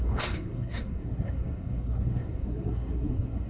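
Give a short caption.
Small steel parts of a lathe collet chuck being handled: a spring collet and its hex collet nut clicking and scraping together.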